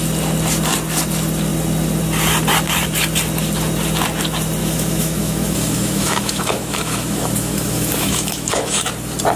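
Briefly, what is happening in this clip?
Chef's knife slicing through a seared steak, its blade scraping and tapping on the cutting board in a series of short strokes, over a steady low hum.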